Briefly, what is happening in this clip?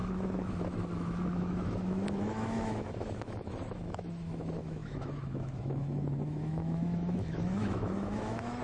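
Honda S2000's four-cylinder engine under hard driving on a race track, heard from the open-top cockpit.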